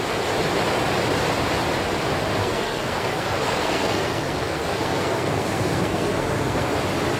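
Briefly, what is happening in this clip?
Ocean surf breaking and washing up a sandy beach between lava rocks.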